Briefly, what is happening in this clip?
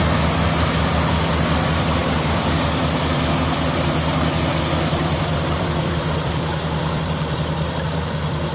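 Daedong DSC62 rice combine harvester running as it cuts and threshes standing rice: a steady low engine drone under a dense mechanical hiss.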